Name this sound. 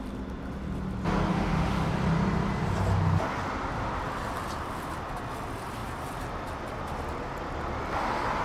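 frying oil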